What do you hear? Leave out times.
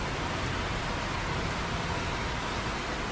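Light rain with busy traffic on wet roads below: a steady hiss of rain and tyres, with close-by drips of rain on concrete.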